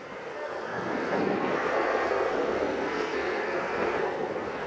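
Boeing 737-800's two CFM56-7B jet engines spooling up to takeoff thrust, heard from behind: a rushing jet noise that rises over the first second and a half, then holds steady.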